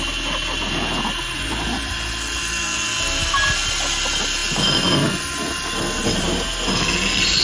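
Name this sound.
electric motor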